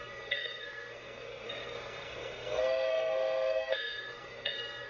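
Sound system of a 3-rail O-scale model train: a locomotive bell rings repeatedly, broken a little past halfway by a single horn chord about a second long.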